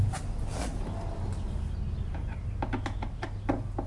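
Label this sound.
handling noise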